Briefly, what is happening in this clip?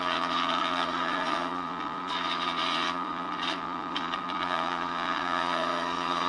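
PowerKing PK0915 5-inch wood chipper, its small gas engine running steadily at full speed while the blades chip palm fronds fed in by hand. The shredding comes in irregular louder bursts over the engine.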